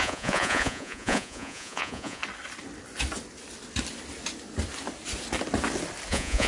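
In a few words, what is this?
footsteps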